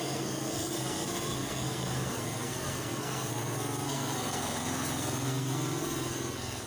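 Small motor scooter engine approaching and passing close, loudest about four and a half to five and a half seconds in, then fading as it goes by.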